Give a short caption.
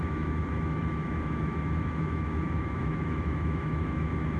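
Airbus A320-200 cabin noise heard over the wing while climbing out after takeoff: a loud, constant engine drone with a thin steady whine above it.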